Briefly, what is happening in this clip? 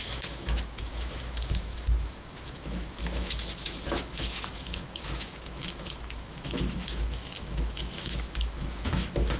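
A sheet of printed origami paper being folded and creased by hand: irregular crisp rustles and crinkles, with soft low thuds.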